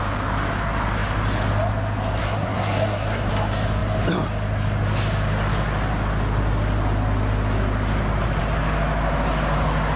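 Steady, loud drone of a motor-vehicle engine and road traffic, cutting in abruptly a fraction of half a second in and holding unchanged throughout.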